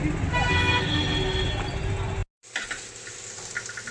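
Street traffic rumbling, with a vehicle horn held for about two seconds. Then, after a sudden cut, malai chaap frying in oil in a kadhai, sizzling, with a couple of clicks of the spoon against the pan.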